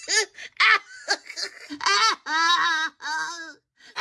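A woman laughing in a string of high-pitched bursts, the last few drawn out longer, trailing off just before the end.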